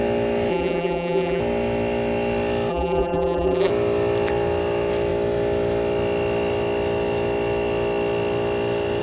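Steady machine hum holding several fixed pitches, with a faint click about four seconds in.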